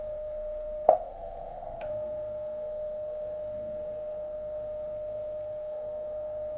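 Transceiver's transmit sidetone, a steady pure tone of about 600 Hz while the radio is keyed to tune into the antenna tuner and dummy load. About half a second in it stops with a click, leaving a second of narrow hiss, then comes back with a click and holds steady.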